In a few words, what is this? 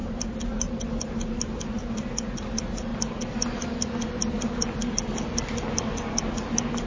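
clock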